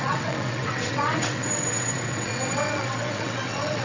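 Indistinct voices talking in the background over a steady low hum, with a couple of sharp clicks about a second in.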